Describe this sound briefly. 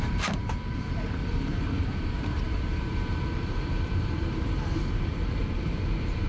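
Airbus A350-900 cabin while taxiing: a steady low rumble with the Rolls-Royce Trent XWB engines' even hum at low thrust.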